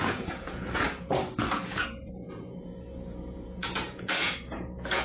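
Handling noise: packing paper crinkling and a run of light plastic clicks and scrapes as a slotted plastic drip-tray grate is set into the base of a coffee maker, with a few louder rustles after about four seconds.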